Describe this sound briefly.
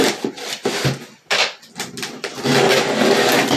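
A package being opened by hand: irregular rubbing, scraping and rustling of the packaging in short uneven bursts.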